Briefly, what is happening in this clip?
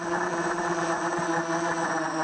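Brushless motors and 5030 propellers of a micro quadcopter, heard from the GoPro on its frame: a steady pitched hum whose pitch wavers slightly with throttle.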